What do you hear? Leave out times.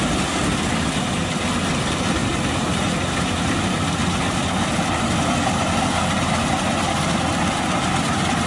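Kubota DC-105X combine harvester's diesel engine running steadily at a constant, unchanging pitch.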